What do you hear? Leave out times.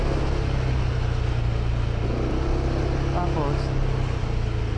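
Motorcycle under way, its engine and wind on the microphone making a steady low rumble, with snatches of muffled voice over it.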